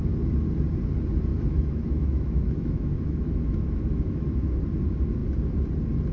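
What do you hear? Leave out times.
Cabin noise of a Southwest Boeing 737 taxiing: a steady low rumble from the jet engines at low taxi thrust and the aircraft rolling along, with a faint steady whine above it.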